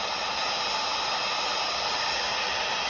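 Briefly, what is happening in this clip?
Heat gun running steadily, blowing hot air with an even rushing hiss over a freshly poured liquid-plastic casting in a silicone mold.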